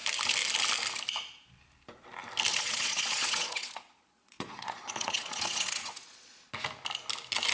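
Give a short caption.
Perler bead sweeper, a clear plastic hand-pushed roller, rolling over a cutting mat and flicking loose plastic fuse beads up into its tray.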